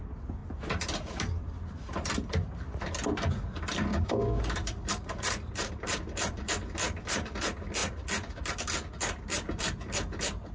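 Ratchet wrench clicking as it tightens the nut on a strut tower bar mount. A few uneven clicks and a metallic clank about four seconds in, then steady strokes at about three clicks a second.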